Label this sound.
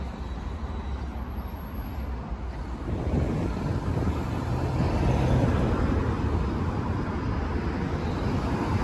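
street traffic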